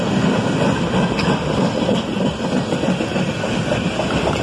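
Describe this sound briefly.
Empty military flat cars of a freight train rolling past, a steady wheel-on-rail rumble with a few sharp clicks from the wheels over the rail.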